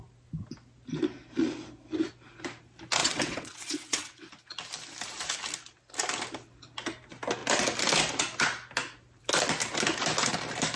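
An Oreo cookie crunching as it is bitten and chewed, then several bursts of crackly crinkling from the plastic Oreo package being handled.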